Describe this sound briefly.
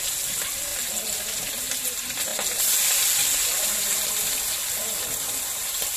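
Turmeric-coated pangas fish pieces sizzling as they fry in hot oil in a karahi.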